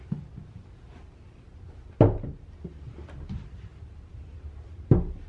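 Two heavy, dull thumps about three seconds apart, with a few lighter knocks between them.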